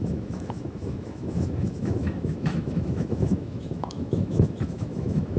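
Dry-erase marker writing on a whiteboard: faint short squeaks and scratches, one for each stroke of the letters, with a single sharper knock a little before the end.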